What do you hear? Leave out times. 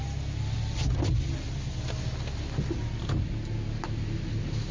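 The 2012 Toyota Corolla's heater/air-conditioning blower fan, switched on at the fan-speed dial, blowing steadily and loudly.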